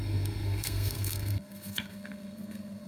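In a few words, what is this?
cutting board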